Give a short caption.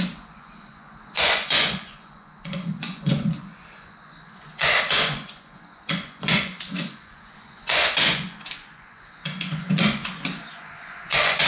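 Click-type torque wrench set to 90 ft-lb tightening a tractor's rear wheel bolts.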